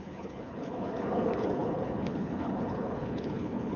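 A low, steady outdoor rumble that swells about a second in and holds, with faint murmuring voices under it.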